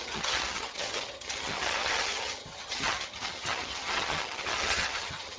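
Shopping bag and plastic-wrapped clothes rustling and crinkling as they are rummaged through and pulled out, with a few soft thuds from handling.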